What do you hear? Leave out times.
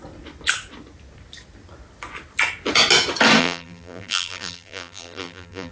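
Eating at a table: chewing, with a serving spoon and chopsticks clicking and scraping against a pan and ceramic bowls as food is scooped onto rice. The clicks and scrapes are scattered and irregular.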